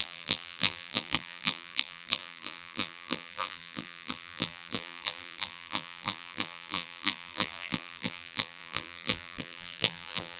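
A pestle pounding in a small bowl, sharp knocks in a steady rhythm of about three a second, as chilies are crushed.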